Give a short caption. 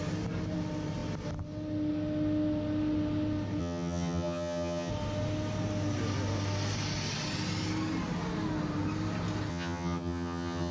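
Caterpillar M318C wheeled excavator's diesel engine running at a steady idle, an even low hum with no revving.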